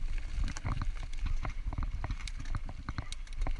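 Mountain bike clattering over a rough dirt trail: irregular sharp clicks and knocks from the frame, chain and fork as the tyres jolt over roots and bumps, over a steady low rumble.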